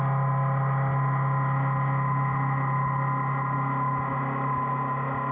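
DN Solutions Mynx 7500 machining centre milling 6Al4V titanium with an eight-flute Kennametal Harvi IV end mill at 2037 rpm and 70 inches per minute under flood coolant: a steady cutting hum of several held tones. It is the sound of a deep 10% radial roughing cut that is not working the machine too hard.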